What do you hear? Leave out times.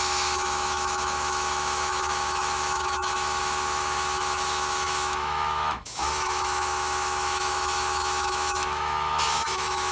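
Airbrush compressor running steadily with an even motor whine, and air hissing from a gravity-feed airbrush as it sprays acrylic paint, the hiss swelling and easing as the trigger is worked.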